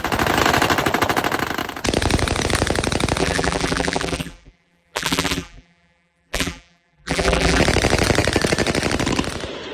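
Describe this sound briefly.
Machine guns firing tracer rounds in long bursts, one after another, with short breaks between strings.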